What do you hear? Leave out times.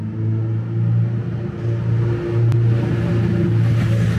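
Motorcycle riding past along the street.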